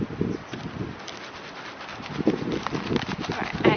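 Wildflower seeds rattling inside a cardboard seed-shaker box as it is shaken over soil, a quick irregular patter of small clicks, over the low rumble of wind on the microphone.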